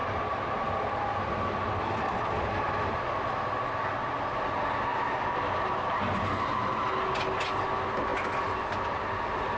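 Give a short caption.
C-Train light rail car running along the track, heard from inside at the front.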